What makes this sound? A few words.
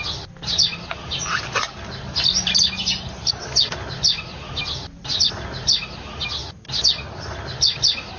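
bird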